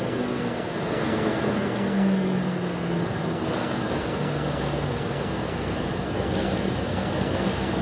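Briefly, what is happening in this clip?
Powercity diesel generator set running steadily, a loud even engine drone with a faint steady high whine above it.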